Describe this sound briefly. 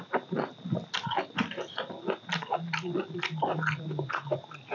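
Close-up eating sounds of a man chewing handfuls of rice and curry with his mouth open: wet chewing and lip-smacking made of many sharp mouth clicks, with a few longer slurping, sucking stretches.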